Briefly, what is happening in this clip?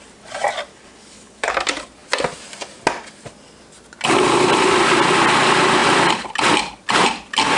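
Food processor chopping strawberries: a few knocks and clicks.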